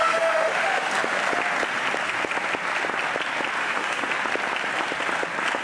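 Audience applauding: many hands clapping in a steady, dense patter after a poetry reading ends.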